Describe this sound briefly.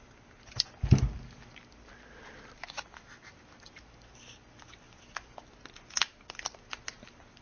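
A power bank's battery pack being handled and turned over.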